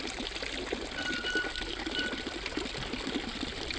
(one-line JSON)
{"title": "rudolstadt, market street, fountain", "date": "2011-10-06 14:17:00", "description": "At one of the many street fountains in the village site. The sound of the dripping water. In the background two young bmx cyclists trying some driving tricks.\nsoundmap d - topographic field recordings and social ambiences", "latitude": "50.72", "longitude": "11.34", "altitude": "197", "timezone": "Europe/Berlin"}